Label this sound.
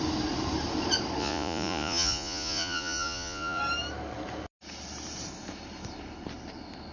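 diesel train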